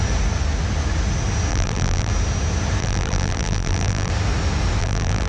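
Steady flight-deck noise of an Airbus airliner on final approach: airflow and engine noise, heaviest in the low rumble. A faint high whine fades out about three and a half seconds in.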